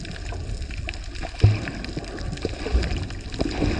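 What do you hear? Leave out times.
Water moving around a submerged camera: a low, muffled rushing with gurgles and scattered sharp clicks and knocks.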